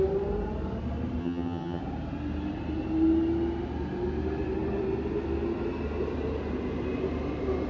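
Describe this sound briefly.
London Underground 1996 Tube Stock train heard from inside the carriage, picking up speed.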